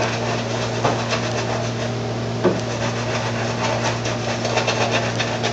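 Shaving brush working lather onto a stubbly face, a soft scratchy rubbing of bristles on skin in quick repeated strokes, over a steady low hum.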